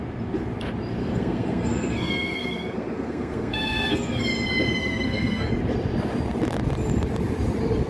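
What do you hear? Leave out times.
NJ Transit double-deck passenger train rolling past with a steady rumble of wheels on track.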